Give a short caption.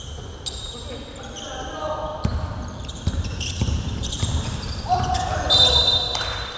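Basketball being dribbled and bounced on a gym's wooden court, players' voices calling out over it in the echoing hall.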